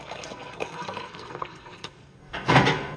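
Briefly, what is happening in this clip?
Milk poured from a glass jar into a ceramic mug, a steady liquid pour whose pitch rises as the mug fills. A few clinks come before it, and loud knocks of glass set down on the countertop after.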